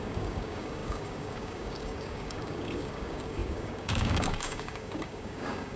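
Water being poured from an electric kettle into a mug, faint, with a short cluster of clinks and knocks a little over three and a half seconds in.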